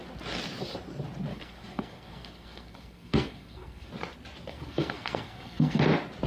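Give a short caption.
Black plastic parcel wrapping being picked at and torn open by hand: irregular crinkling and crackling with scattered sharp snaps.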